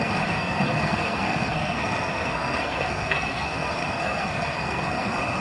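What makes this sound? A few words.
ambience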